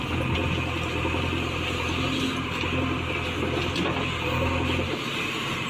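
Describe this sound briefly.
Diesel engine of a JCB 3DX backhoe loader running steadily as it digs with its backhoe.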